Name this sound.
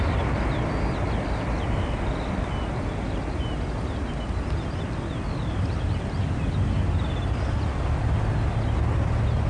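jet engine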